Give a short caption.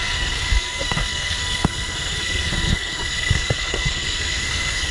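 MH-60 Jayhawk helicopter heard from inside its cabin with the door open: steady rotor and twin turboshaft engine noise with a constant high whine.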